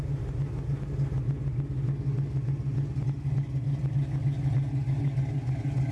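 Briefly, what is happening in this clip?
1951 Chevrolet pickup truck's engine idling steadily, with a low, even, pulsing note.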